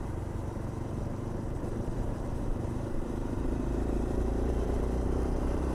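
Motorcycle engine running while riding in traffic, over a steady rush of road and wind noise; the engine note grows louder and rises slightly in pitch about halfway through.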